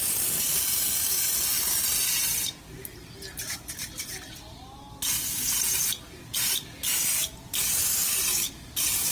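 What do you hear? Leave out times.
Butter Spritzer spray can hissing as it mists butter flavouring onto popcorn.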